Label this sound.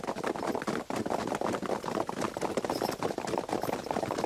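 horse hooves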